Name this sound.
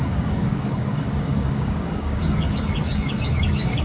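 bird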